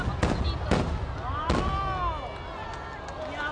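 Aerial firework shells bursting overhead: four sharp booms in the first two seconds, each with a lingering low rumble, which dies down toward the end.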